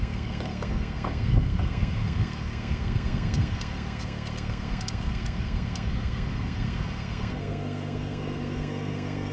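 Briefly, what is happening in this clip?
Compact tractor engine running steadily as it carries a load in its front loader, with a few knocks and clatters.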